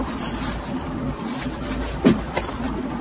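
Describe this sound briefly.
Nylon pantyhose being peeled off plastic wrap: a sticky, crackling rustle as the fabric comes away from the film and clings to it.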